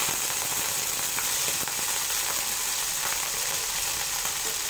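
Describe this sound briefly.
Boiled oxtail pieces sizzling in hot oil in a nonstick frying pan as they are laid in one by one.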